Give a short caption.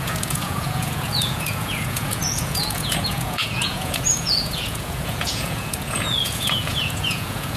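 Birds chirping in short, repeated calls that slide down in pitch, over a steady low background. A few sharp snaps cut through.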